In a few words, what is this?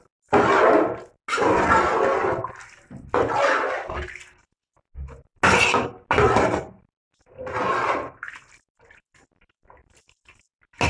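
pot stirring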